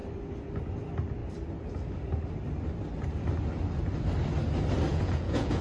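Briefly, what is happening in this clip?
R188 subway train running between stations, heard from inside the car.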